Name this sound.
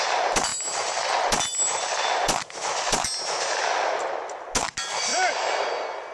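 rifle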